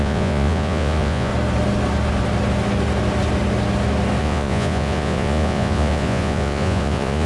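A steady low mechanical hum over an even hiss, unchanging throughout.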